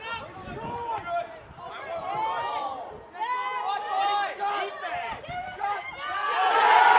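Voices shouting at a soccer match. About six seconds in, a crowd breaks into louder cheering and shouting for a goal.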